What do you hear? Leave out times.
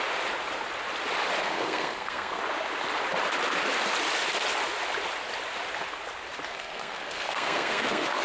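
Small waves washing against a rocky shoreline.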